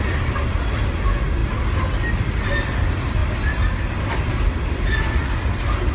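Freight train's empty coal cars rolling past: a steady low rumble of wheels on rail, with a faint high wheel squeal now and then.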